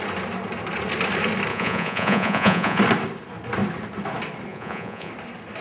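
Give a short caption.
Casters of an equipment road case rolling over a concrete floor.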